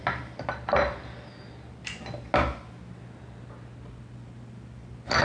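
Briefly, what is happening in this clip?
Light clicks and knocks of wires and a lamp socket being handled and twisted together.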